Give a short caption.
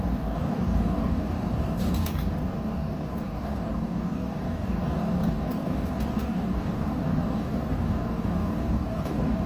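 Steady low machinery drone with a faint constant hum. A few light clicks and taps sound over it.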